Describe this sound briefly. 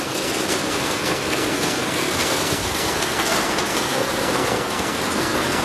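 Friction car wash in full cycle: a spinning multicoloured side brush scrubbing the car's body while water sprays on the car, a steady loud wash of noise.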